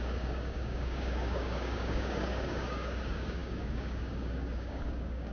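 Ocean surf washing on a beach as a steady rushing noise, with a low wind rumble on the microphone.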